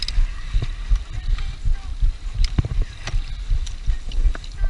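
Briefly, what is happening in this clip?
A landing-net pole and fishing gear knock and rattle irregularly against a small boat as a salmon is netted.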